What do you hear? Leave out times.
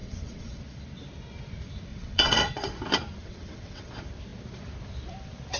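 Metal camping cook pots being stacked and nested together.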